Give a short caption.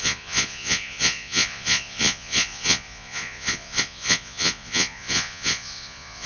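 Coconut flesh being grated by hand.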